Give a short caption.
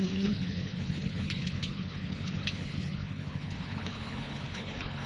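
A motor vehicle's engine running close by.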